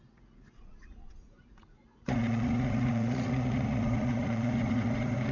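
The spindle motor of a 1998 Shoptask XMTC Gold lathe-mill combo starts abruptly a little over one and a half seconds in and then runs with a steady hum. Before that, with the chuck stopped, only a few faint handling clicks are heard.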